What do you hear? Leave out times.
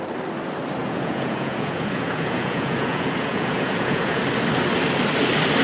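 Street traffic with a car approaching.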